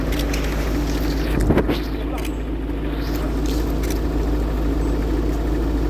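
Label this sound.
rumble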